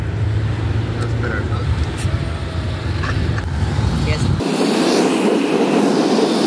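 Steady low road and engine rumble inside a moving passenger van's cabin, with faint voices. For a couple of seconds in the middle the rumble drops out and a brighter, even hiss takes its place before the rumble returns.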